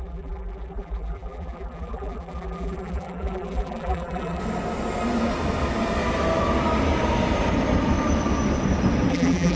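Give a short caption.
A ZSSK class 671 double-deck electric multiple unit passing through a station.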